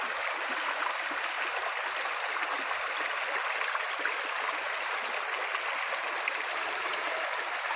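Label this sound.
stream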